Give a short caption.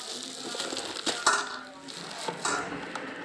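Thin plastic bag crinkling and rustling as it is pulled off a mixer grinder's motor unit, with a couple of sharp ticks.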